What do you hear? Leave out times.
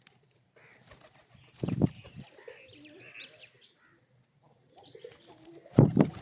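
A flock of rock pigeons cooing continually at close range. Loud flurries of wing flapping break in a few times.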